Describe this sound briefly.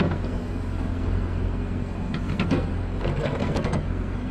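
Backhoe loader's diesel engine running steadily while it works to free a motorhome stuck in mud, with a few short sharp sounds on top.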